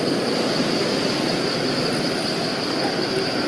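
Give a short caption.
Steady outdoor ambience: a constant high insect drone over an even hiss, with no distinct calls or knocks.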